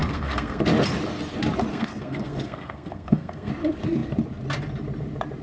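Rock buggy rolling over on slickrock: rapid clattering knocks and bangs of the cage and body against the rock, heaviest in the first two seconds and thinning out after. Excited voices call out over it, and an engine runs low near the end.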